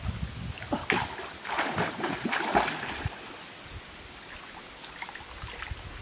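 Water splashing and sloshing as people wade and swim through a stream, busiest in the first half, then settling to a quieter steady rush of water.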